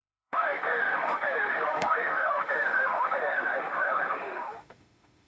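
A voice received over the Motorola CB555 CB radio and played through its speaker: thin, band-limited radio speech with a couple of faint clicks, starting just under half a second in and stopping about four and a half seconds in.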